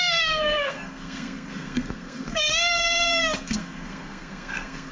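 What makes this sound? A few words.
cat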